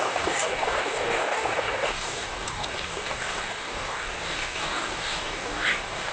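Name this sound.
stream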